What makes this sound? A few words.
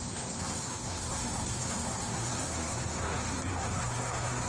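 food preparation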